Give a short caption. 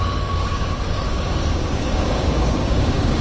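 Tier 4 diesel locomotive's air horn sounding several blasts with short breaks as the train approaches.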